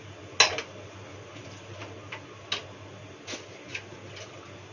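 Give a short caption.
Dishes, bowls and cutlery clinking and clattering against each other in a kitchen sink as they are washed by hand.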